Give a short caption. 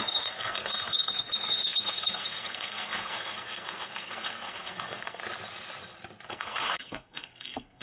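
A person eating cereal with milk from a ceramic bowl: a metal spoon clinks and scrapes against the bowl, between bouts of crunching and chewing.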